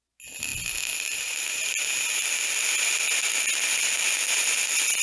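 Vape atomizer coil in a SMOK tank firing on a box mod, its e-liquid sizzling and crackling with sharp pops, the loudest about two seconds in. The sizzle starts about half a second in and cuts off near the end, fired without inhaling.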